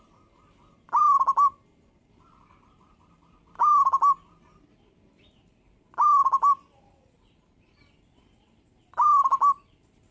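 Zebra dove (local perkutut) singing: four loud cooing phrases about every two to three seconds, each a short, quick run of notes. Faint, rapid quieter notes come between them.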